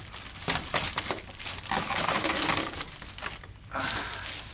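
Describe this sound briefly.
Clear plastic wrapping bag crinkling and rustling as it is pulled off a robot vacuum and pushed aside, with scattered light clicks and knocks of handling.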